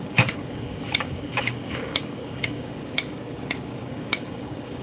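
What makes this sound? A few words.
spot welder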